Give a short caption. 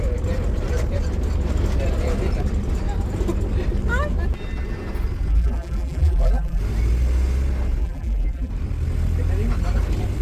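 Bus running on the road, heard from inside the cabin: a loud, steady low rumble of engine and road noise.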